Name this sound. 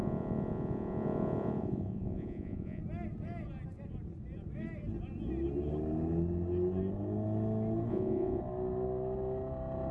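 motorcycle engine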